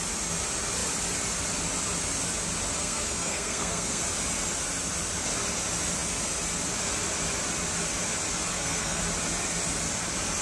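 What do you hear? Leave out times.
Paint spray booth's ventilation running.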